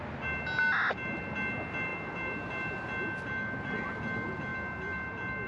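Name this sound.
train horn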